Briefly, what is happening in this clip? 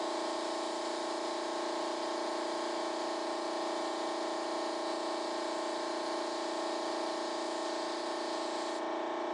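Paint spray gun hissing steadily as it sprays, over the steady hum of a motor-driven air supply.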